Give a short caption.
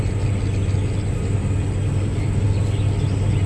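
Caterpillar 120H motor grader's diesel engine running steadily as it grades the dirt road, a low even drone. Faint bird chirps sound above it.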